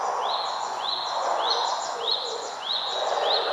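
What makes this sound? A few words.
bird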